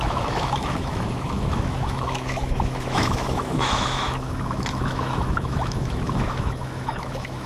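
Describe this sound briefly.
Sea water splashing and washing along the hull of a Hobie Revo pedal kayak as it moves through open-ocean swell, with wind buffeting the microphone.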